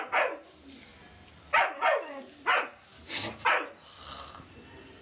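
Doberman barking in quick pairs, about seven sharp barks in the first four seconds, then stopping.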